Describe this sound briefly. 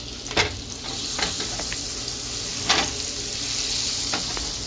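Butter melting and sizzling in a hot frying pan.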